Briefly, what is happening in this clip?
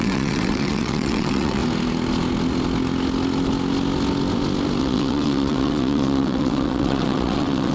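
Racing kart engine heard onboard at race pace, with the karts running close ahead. Its pitch drops and climbs again several times as the kart brakes into corners and accelerates out.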